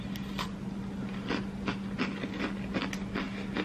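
Chewing a Cadbury Crunchie bar: short crisp crunches of its honeycomb toffee centre, about two or three a second, over a steady low hum.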